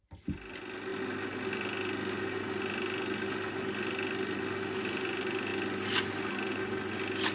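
Benchtop drill press motor starting up just under half a second in and running steadily as the bit drills through a clear acrylic sheet, with two sharp clicks near the end.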